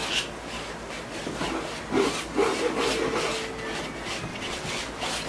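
Paintbrush scrubbing oil paint onto a stretched canvas: a run of short rubbing strokes, loudest about halfway through.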